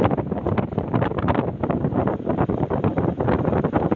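Wind buffeting the microphone from a moving vehicle: a loud, steady, fluttering rush with low rumble.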